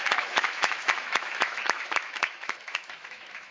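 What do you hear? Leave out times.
Audience applause.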